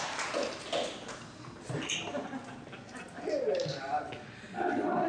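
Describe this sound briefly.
People's voices.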